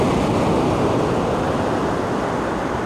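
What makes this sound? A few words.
ocean waves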